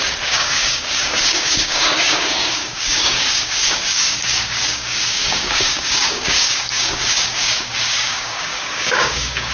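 Pen strokes scratching on a board as a structure is written out: a run of short rubbing scrapes, a few each second, with one louder stroke near the end.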